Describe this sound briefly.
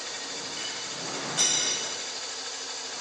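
Electric drive motor and mechanism of a motorized window running as it lowers the large window sash.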